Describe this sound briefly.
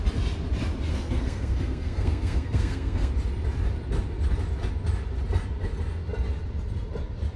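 Loaded BOXN open coal wagons of a freight train rolling past, their wheels clattering steadily over the rail joints with a deep rumble.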